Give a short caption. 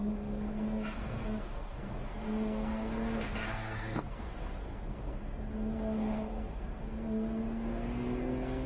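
BMW 335i's twin-turbo N54 straight-six, fitted with upgraded turbos, heard from inside the cabin at highway speed.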